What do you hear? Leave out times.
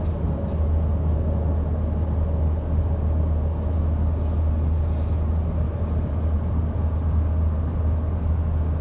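Steady low rumble of a car on the move, heard from inside the cabin: engine and road noise with no change in pace.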